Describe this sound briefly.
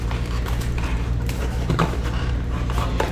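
Hands working a cardboard box, rustling and scraping, with a few sharp knocks, as a baseball in a plastic display cube is worked out of it: the cube is stuck tight. A steady low hum runs underneath.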